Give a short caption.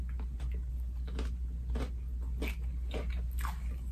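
Mouth biting into and chewing a KFC spicy crispy fried chicken sandwich: a scattered, irregular run of sharp crunches and wet mouth clicks over a steady low hum.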